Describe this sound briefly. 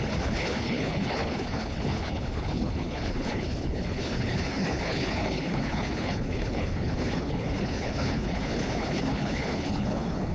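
EF210 electric freight locomotive and its long train of container wagons passing through a station without stopping.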